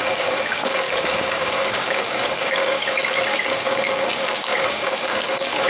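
A thin stream of water running from a kitchen tap into a stainless steel sink, with faint irregular small splashes and clicks as a cat laps at the stream.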